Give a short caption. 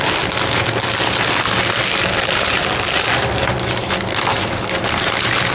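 Thin plastic packaging crinkling and rustling as hands handle clear air-column cushion wrap and small plastic bags of diamond-painting rhinestones.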